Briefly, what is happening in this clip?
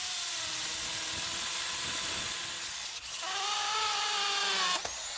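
Power drill with a hole saw boring the line-set hole for a mini-split.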